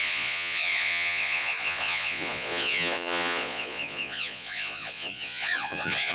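High-pitched wild calls: a fast run of short repeated chirps and rising and falling whistles, with a brief noisy rush about two and a half seconds in. From about four and a half seconds in come strong, twisting squeals and chittering from captive otters in a wooden log box.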